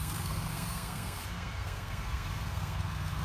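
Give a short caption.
Steady low rumble of outdoor background noise.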